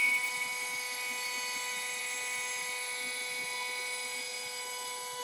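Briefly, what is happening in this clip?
CNC router spindle milling a wooden turkey box call blank held in a rotary 4th axis, with a steady high whine as the bit cuts.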